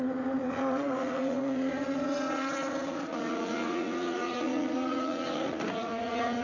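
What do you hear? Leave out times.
Rally car engines at full effort: first a Volkswagen Golf rally car's engine revving hard and unevenly, pitch jumping up and down as it is driven on gravel.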